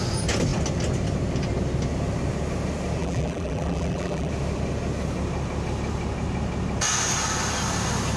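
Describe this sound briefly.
Interior of a LAZ articulated city bus under way: steady diesel engine and road noise.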